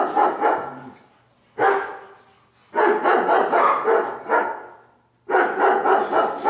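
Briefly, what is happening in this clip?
A dog barking in quick runs of barks: four bursts separated by short silences.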